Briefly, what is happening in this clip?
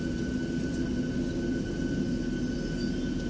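Cabin noise inside a Boeing 737-700 taxiing on the ground: its CFM56-7B jet engines running at idle, a steady hum with a few high, even whining tones.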